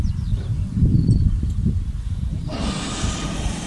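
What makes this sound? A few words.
wind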